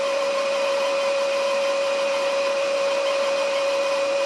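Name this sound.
milling machine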